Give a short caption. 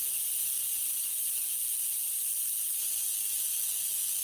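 Road bike's rear wheel spinning freely, its freehub ratchet buzzing as a steady high whirr that slowly falls in pitch.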